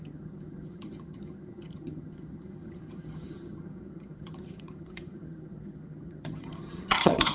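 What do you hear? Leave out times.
Small metallic clicks and scrapes as a screwdriver and copper wire work the terminal screw of a wall outlet.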